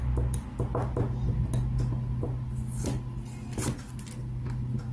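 Soft scattered clicks and taps of fingers handling a paper card frame and peeling the backing strip off double-sided tape, the clearest about one, three and four seconds in, over a low steady hum.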